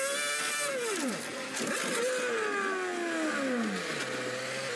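Formula One car's Mercedes engine heard from onboard, its pitch falling as the car slows: a sharp drop about a second in, a brief rise, then a long falling glide that settles into a steady drone near the end.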